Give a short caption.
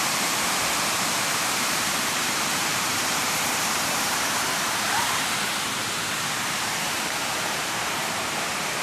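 Steady, even rush of running water, unchanging throughout.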